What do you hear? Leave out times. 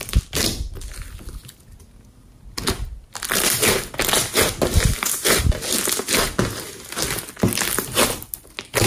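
Hands kneading and squeezing a large mass of glossy slime mixed with foam beads: sticky crackling, made of dense runs of small clicks and pops.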